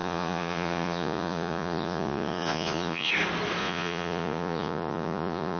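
Steady background hum with low noise, broken once about three seconds in by a short high chirp.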